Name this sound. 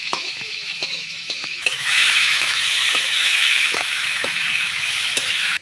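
frying food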